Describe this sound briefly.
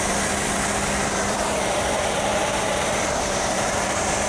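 Pressure washer running with the trigger held, spraying through a foam cannon: a loud, steady hiss of foam spray over a constant hum from the machine.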